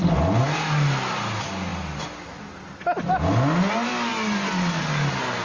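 BMW E36's swapped-in M44 inline-four engine free-revved twice while standing: the pitch climbs quickly and falls back, then climbs again and falls back more slowly. The second rev reaches about 8,000 rpm, the engine's rev limit.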